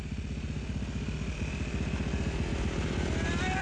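ATV engine running with a rapid low putter as the quad is ridden, getting louder toward the end as it comes closer.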